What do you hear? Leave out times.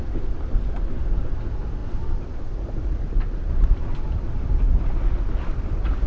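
Steady wind rumble on the microphone aboard a sailing yacht under way, with the rush of water past the hull.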